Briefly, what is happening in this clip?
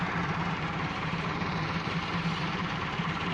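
Fiat 640 tractor's diesel engine running steadily at an even speed.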